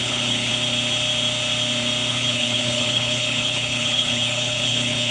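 Immersion stick blender running steadily with an even hum while mixing soap batter in a crock pot, bringing it from light trace toward medium trace.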